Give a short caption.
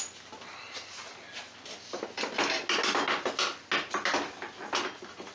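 Metal clinks and rattles of tools and bolts being worked on an ATV's frame.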